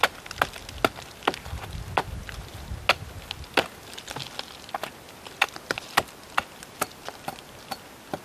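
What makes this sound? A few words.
wood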